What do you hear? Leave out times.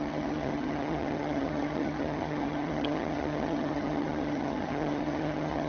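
Steady mechanical hum with a constant low tone, like a fan or small motor running.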